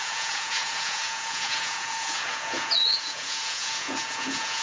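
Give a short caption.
A motor running steadily, giving an even hiss with a constant mid-pitched whine, under faint rubbing and snipping as a dog's coat is combed and trimmed with scissors.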